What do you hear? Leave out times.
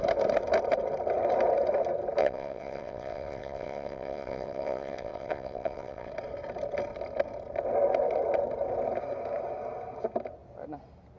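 Mountain bike ridden fast over dirt and grass, heard from a camera mounted on the bike: a dense rolling noise of tyres and wind on the microphone, with frequent clicks and rattles from the bike and its air suspension fork over bumps.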